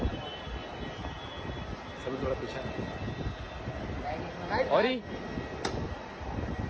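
Busy airport entrance ambience: a steady low rumble of traffic and crowd noise, with scattered voices and one loud drawn-out call, rising and falling in pitch, about four and a half seconds in.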